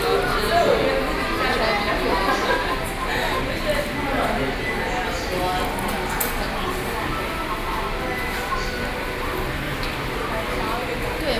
Yancheng, Kaohsiung - MRT station platforms
Waiting for the MRT, Sony PCM D50 + Soundman OKM II